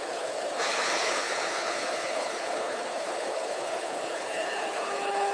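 Sotetsu electric train pulling away from the platform: a sudden hiss of compressed air about half a second in as the brakes release, then the whine of its traction motors starting up near the end, several steady tones over the hiss.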